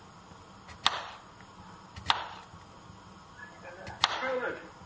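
Kitchen knife chopping through a cucumber onto a cutting board: five sharp chops, roughly one every second and a bit.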